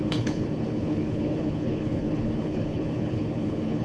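Steady hum of a small motor or fan with one constant low tone. About half a second in, a couple of light clinks as a ladle knocks against a metal canning funnel while jam is poured through it.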